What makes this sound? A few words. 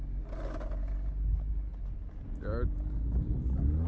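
car engine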